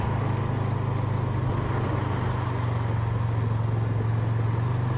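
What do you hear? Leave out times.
Quad bike (ATV) engine running steadily under way, a constant low drone whose pitch rises a little a couple of times.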